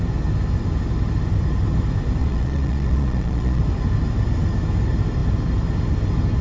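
Helicopter in flight, heard from inside the cabin: a loud, steady low drone that does not change.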